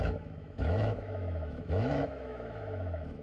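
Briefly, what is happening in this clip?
BMW X3 M's twin-turbo straight-six breathing through a single mid-pipe exhaust: after a short knock.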